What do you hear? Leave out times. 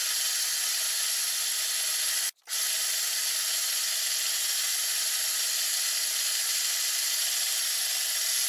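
Electric wood lathe running at a steady speed, a constant motor hum and whine with a few held tones.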